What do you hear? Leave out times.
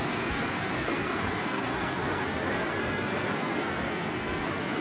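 Rushing, churning water of a tidal bore: a breaking wave front surging upriver over the incoming tide, a steady rush with no let-up.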